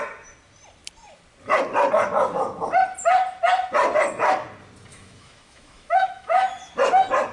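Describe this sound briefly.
A pack of dogs barking and yipping together in overlapping bursts of quick barks, with high yips among them and short lulls between bursts.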